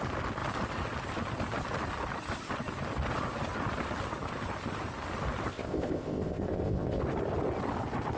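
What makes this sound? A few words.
speedboat wind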